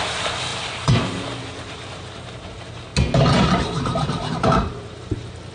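Red wine sizzling in a hot stainless skillet of mushrooms, the hiss fading over the first couple of seconds as the pan is swirled. The skillet knocks on the gas stove's grate about a second in, then clatters and scrapes on it from about three seconds in.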